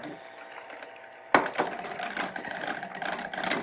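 Handheld electric mixer beating heavy cream in a glass bowl. About one and a half seconds in there is a sharp knock, after which the mixer runs louder, with quick clicks of the beaters against the glass.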